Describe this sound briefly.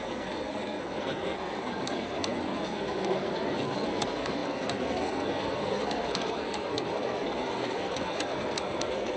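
G scale model freight train rolling past on garden-railway track: a steady rumble of wheels, with many small irregular clicks as the wheels cross the rail joints.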